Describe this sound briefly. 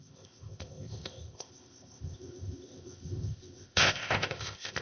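Small hard plastic toy pieces being handled, clicking and tapping against each other and against a hard plastic carrying case, in quick irregular knocks.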